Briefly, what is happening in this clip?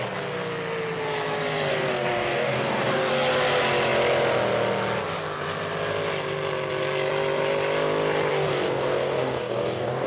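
Engines of unlimited displacement-class race boats running hard at racing speed, their pitch sliding down as they pass, with several engines heard at once.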